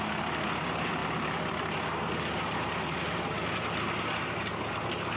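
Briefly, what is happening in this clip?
Trailer-mounted brush chipper running steadily at working speed, its engine's drone under the noise of branches being fed through and chipped.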